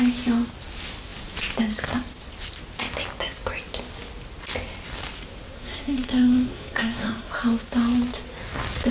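Long acrylic fingernails scratching and tapping on a fishnet mesh t-shirt: a run of short, irregular scratchy strokes, with soft whispering.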